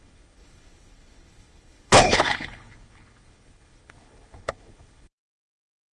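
A single suppressed rifle shot from a 6.5 Grendel AR-style carbine about two seconds in, with a short ring-off. It is followed by a couple of faint clicks, then the sound cuts off suddenly.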